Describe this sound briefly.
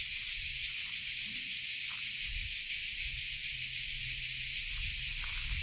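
A dense chorus of cicadas: a loud, unbroken, high shrill made up of countless insects calling at once.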